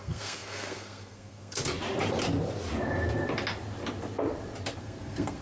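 An old traction elevator car's mechanism and doors: a few sharp clicks and knocks about one and a half seconds in, again half a second later, and once more near the end, over a low steady hum, with a brief high steady tone near the middle.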